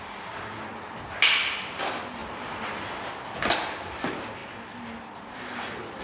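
Sharp hits of blows landing during knife sparring: strikes and kicks smacking against bodies and padding, four in all, the loudest about one and a half seconds in and another near the end, with two smaller ones in between.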